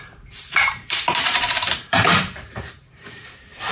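Metal crown cap levered off a glass beer bottle with a bottle opener: a sharp click, then about a second of metallic ringing clatter as the loose cap drops onto the bar, and another sharp knock about two seconds in.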